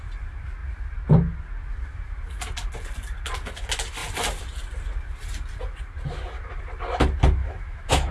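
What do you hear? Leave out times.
Gloved hands opening a cardboard trading-card box and handling the card and its plastic case: scattered clicks, taps and scraping rustles, a few sharper knocks among them, over a low steady hum.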